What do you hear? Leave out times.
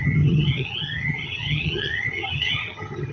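Rubber squeaky toy squeaking, pawed and bitten by a puppy.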